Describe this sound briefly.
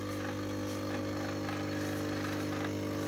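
Rohnson R-989 espresso machine's pump buzzing steadily while it brews espresso into two cups.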